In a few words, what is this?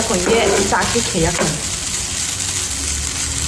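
frying pan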